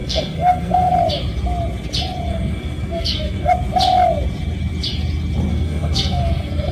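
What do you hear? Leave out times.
Spotted dove cooing.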